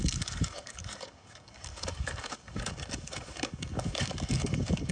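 Wind buffeting the microphone in uneven low rumbles, with a few sharp clicks and rustles of a folded paper slip being handled. The loudest click comes a little past four seconds in.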